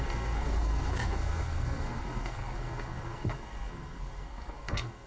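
Small clicks of metal pistol parts being handled and fitted by hand as the pin and its retaining clip go onto a Crosman Marksman repeater, over a low rumble of handling noise. The sharpest click comes about five seconds in.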